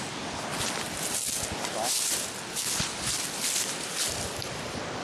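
Footsteps through tall dry grass and reeds, each step a brushing swish, about two a second at an uneven pace.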